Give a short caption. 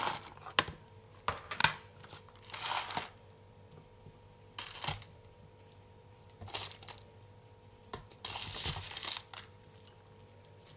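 Irregular handling sounds of breakfast being prepared: short rustles, clicks and knocks with quiet gaps between them.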